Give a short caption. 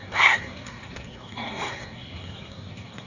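House crows cawing.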